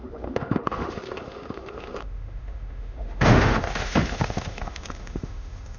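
Glass tube of alkali metal cracking underwater, a run of clicks and crackles. About three and a half seconds in comes a sudden loud burst as the metal meets the water and reacts violently, then continued crackling and churning water.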